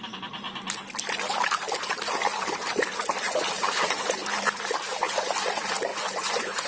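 Water splashing and sloshing in a plastic tub as a hand scrubs a muddy plastic toy under the water, starting about half a second in with many quick, irregular splashes.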